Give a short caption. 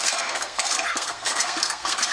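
Hydraulic shop press being worked to press a new bearing onto a Lada Niva rear axle shaft, a continuous mechanical clatter full of small clicks.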